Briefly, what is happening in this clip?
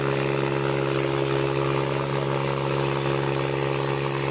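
Diesel tractor engines of an Eicher 557 and a Sonalika 750 held at full throttle under heavy load in a tractor tug-of-war, a steady strained engine note.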